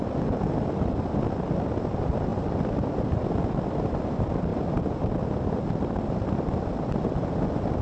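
Falcon Predator bass boat running fast across open water: a steady rush of wind and water noise, with wind buffeting the microphone on the front deck.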